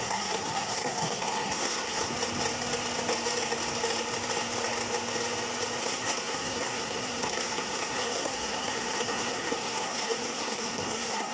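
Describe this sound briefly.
Electric countertop blender running, grinding a thick load of milk, bananas, dates and nuts into a shake.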